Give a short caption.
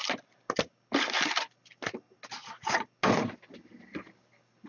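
Cellophane shrink-wrap crackling and tearing and cardboard being handled as a sealed box of hockey cards is opened, in irregular crinkles and rustles with several sharp clicks and knocks.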